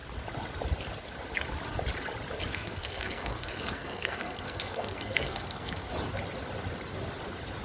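Rain falling on shallow floodwater covering a street: a steady hiss of drops on the water with a few louder single splashes now and then.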